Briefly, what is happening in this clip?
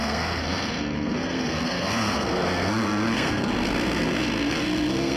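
Several 500cc motocross bikes of different model years revving as they climb out of a dip on a dirt track.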